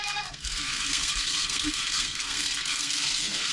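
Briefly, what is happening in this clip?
Goats bleating.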